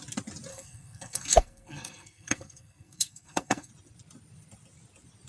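Fishing tackle being handled: a run of sharp clicks and knocks, the loudest about one and a half seconds in, dying away after about four seconds.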